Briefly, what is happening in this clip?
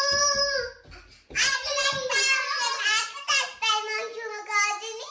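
A little girl singing in a high, clear voice.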